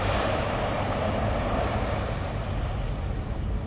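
Water pouring out of the belly tank of a Q400 water bomber onto the tarmac in a partial drop: a heavy rushing gush, loudest in the first second, that eases off as the water spreads.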